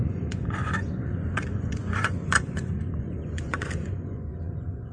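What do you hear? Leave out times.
Metal utility-knife blade and metal tongs clicking and scraping against a fluted metal platter and through a boiled duck being cut apart: scattered sharp clicks over a low steady rumble.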